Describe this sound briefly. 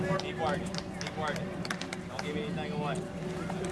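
Indistinct distant voices of players and spectators over a steady low hum, with a few faint clicks.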